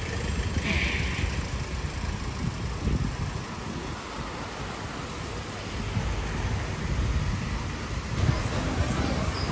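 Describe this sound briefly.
Outdoor ambience of a busy dining strip: diners and passers-by talking over a steady low rumble, with a few brief louder swishes.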